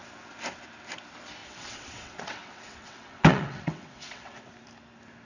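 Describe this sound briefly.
Carpet being handled: rustling as a loose carpet edge is lifted and laid back and a hand brushes across the pile, with a few small taps.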